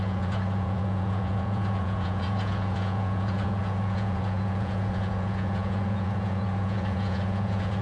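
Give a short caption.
Farm tractor engine running steadily under load while pulling a New Holland Rolabar wheel rake through hay, with a light rattling over the engine.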